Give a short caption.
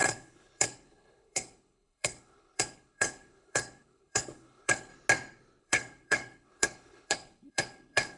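Small hammer giving light, repeated taps to the outer race of a new rear wheel bearing, driving it into the brake drum's bore.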